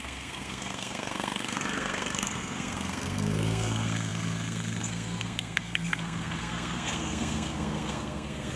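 A motor vehicle's engine running with a steady low hum that starts about three and a half seconds in and fades away near the end, over roadside traffic noise. A few short high clicks come just past the middle.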